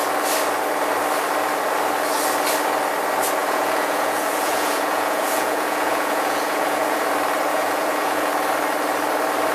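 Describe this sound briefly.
Bosch washing machine running its rinse-only programme.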